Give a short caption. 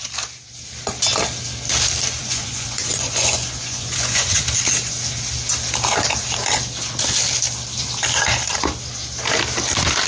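Frozen pollack fillets handled and laid into a stainless steel bowl.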